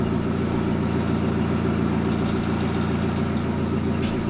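Forklift engine idling steadily, an even hum that holds without change, with a faint click near the end.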